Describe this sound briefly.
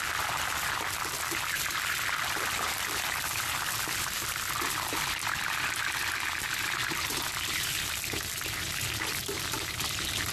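Holy basil leaves frying in hot vegetable oil in a wok, a steady dense sizzle and crackle as the wet leaves fry toward crisp.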